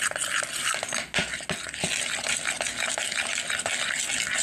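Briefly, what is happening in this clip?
Watery salt dough of flour, salt and water being stirred in a bowl: continual scraping and small clicks against the bowl.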